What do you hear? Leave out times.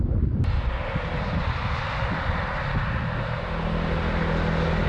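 Wind buffeting the microphone.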